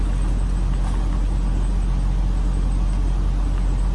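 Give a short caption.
Steady low rumble of an idling engine, unchanging throughout.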